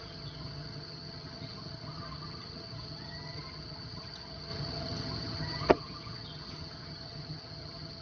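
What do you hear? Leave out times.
Insects droning steadily at one high pitch, with scattered short chirps and trills over the top.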